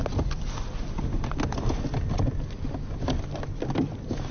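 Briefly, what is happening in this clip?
Water splashing and lapping against a plastic sit-on-top kayak.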